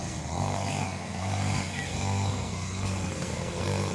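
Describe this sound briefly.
A small engine running.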